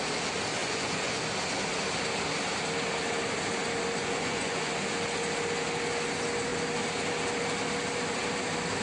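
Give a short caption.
Steady road and engine noise heard from inside a vehicle cruising on a highway.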